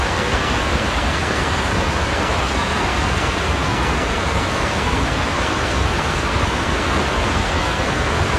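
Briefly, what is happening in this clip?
Steady rush of a shallow, rocky river flowing over riffles and stones.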